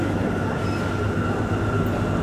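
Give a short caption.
Steady low machine hum with a thin, high steady whine above it, typical of a food shop's refrigeration and air-handling plant.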